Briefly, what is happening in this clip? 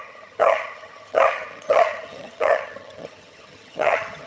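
Spanish Water Dog barking at sheep: about nine short, sharp barks.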